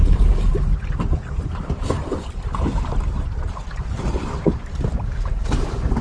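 Wind buffeting the microphone aboard a sailboat under sail, a low rumble that is heaviest in the first second and then eases. Scattered short clicks and creaks sound over it.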